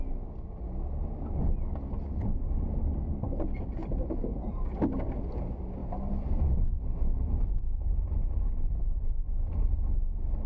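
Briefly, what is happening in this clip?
Dacia Duster driving slowly over a rutted, muddy dirt track, heard from inside the cabin: a steady low engine and road rumble with scattered knocks from the bumps.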